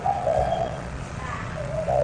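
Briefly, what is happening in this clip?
Caged male spotted doves cooing almost without pause, a dense run of short, repeated low coos as two birds challenge each other in a cooing duel.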